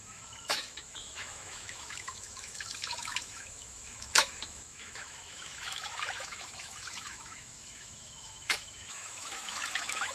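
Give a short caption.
Raw chicken pieces being washed by hand in a large aluminium pot of water: irregular sloshing and trickling as pieces are squeezed and lifted, with water dripping back and several sharp splashes. A steady high insect drone runs underneath.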